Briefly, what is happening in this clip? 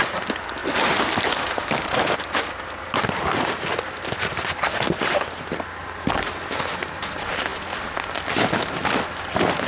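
Footsteps on a compost heap of chopped garden cuttings, with flattened cardboard rustling and scraping as it is laid down in sheets: a run of irregular crackling and crunching noises.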